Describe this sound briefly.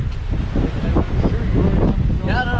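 Wind buffeting the microphone.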